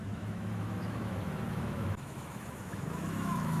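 Road traffic going by: a steady wash of car noise that shifts in character about halfway through.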